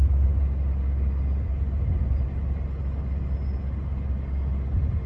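2007 Ford Edge's 3.5 L V6 idling, a steady low rumble.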